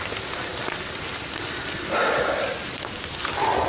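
Wood campfire crackling, with scattered sharp pops and one louder pop about three seconds in.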